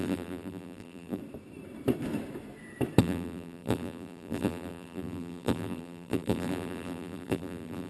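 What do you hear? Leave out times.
Many fireworks going off at once: an irregular, continuous jumble of bangs and crackle, with sharper single reports standing out.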